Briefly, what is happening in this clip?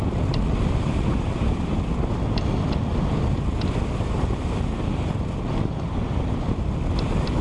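Steady, loud wind buffeting on the microphone, a low rumbling noise, with a few faint scattered ticks above it.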